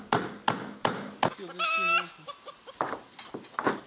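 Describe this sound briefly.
Hammer driving nails.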